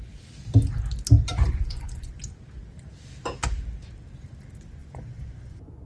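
A serving spoon knocks and scrapes against an enamelled cast-iron pot and a ceramic bowl as thick chickpea curry is spooned out, giving several light clicks in the first four seconds. The sound drops to near silence after about six seconds.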